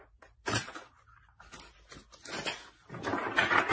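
A deck of tarot cards being handled and shuffled by hand: a single snap about half a second in, then a quick run of card clicks and rustles in the last second or so.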